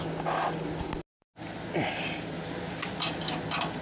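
A dog sniffing close to the microphone for about a second, then, after a cut, scattered light clicks and taps as a cordless drill is set against the stabilizer jack's bolts under the camper.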